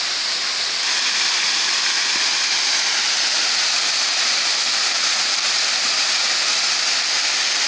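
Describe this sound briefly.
Steady hissing rush of a tall, thin waterfall falling as spray onto rocks, bright rather than deep.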